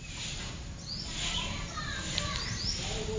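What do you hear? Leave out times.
Rural outdoor ambience: a steady high-pitched insect buzz runs throughout.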